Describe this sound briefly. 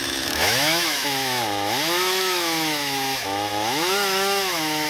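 Chainsaw mounted in an Alaska chainsaw mill ripping lengthwise through a black walnut log.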